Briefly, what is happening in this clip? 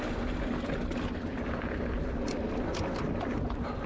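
Hardtail mountain bike rattling and knocking down a rooty trail over a steady low rumble, with the contaminated rear disc brake squeaking almost continuously. The squeak drops out for a moment a few times as the brake is let off.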